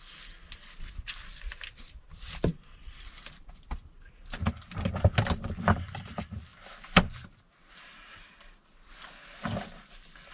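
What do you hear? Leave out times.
Rough stones knocking and scraping against one another as they are handled and set into a dry-stone wall: irregular sharp knocks.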